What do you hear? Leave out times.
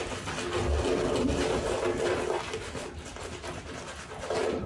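A shaving brush swirling and scrubbing lather over stubbly cheeks and neck: a faint, continuous wet, bristly swishing.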